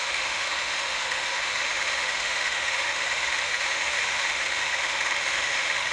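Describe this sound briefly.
3D-printed model turboshaft engine running and spinning a propeller.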